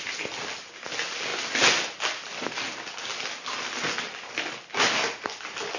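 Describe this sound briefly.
Aluminium foil wrapper crinkling and crackling as it is pulled open and handled by hand.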